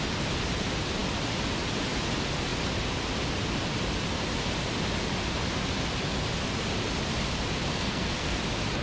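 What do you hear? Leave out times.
Waterfall rushing: a loud, steady roar of falling water that does not change.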